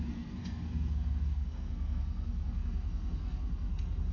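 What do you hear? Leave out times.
1994 Chevrolet K1500 pickup with a Thrush glass-pack side-dump exhaust, running at low revs and moving slowly, with a steady deep exhaust rumble.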